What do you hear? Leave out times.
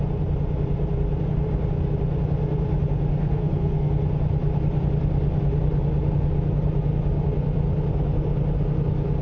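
Semi truck's diesel engine running steadily at highway cruise, heard from inside the cab as a constant low drone with road noise over it.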